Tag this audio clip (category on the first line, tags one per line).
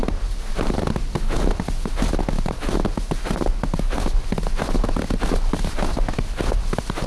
Sound effects > Human sounds and actions
crunchy
field-recording
footsteps
H1n
MovoX1mini
snow
walking